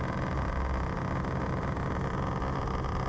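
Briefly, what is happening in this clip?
Powered paraglider trike's engine and propeller running in flight, a loud steady drone.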